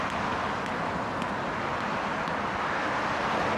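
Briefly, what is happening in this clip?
Steady outdoor background noise of road traffic.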